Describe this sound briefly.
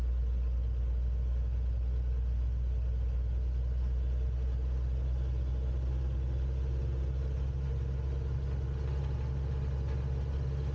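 Kato NK-200H truck crane's diesel engine running steadily while the crane is driven on the road, heard from inside the cab as a loud, deep drone.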